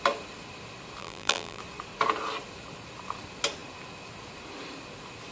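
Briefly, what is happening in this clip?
Metal spoon stirring diced orange peel in water in a saucepan, knocking against the pan in about a dozen irregular clinks and taps. The water is heating but not yet boiling.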